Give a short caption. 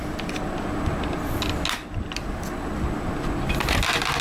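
Plastic clicks, snaps and rattles of a Buzz Bee Double Shot toy foam-dart blaster being handled and loaded with darts.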